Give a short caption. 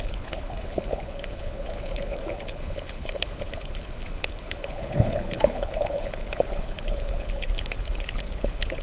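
Underwater sound picked up by a submerged camera: a muffled water rumble that swells several times, with many faint scattered crackling clicks.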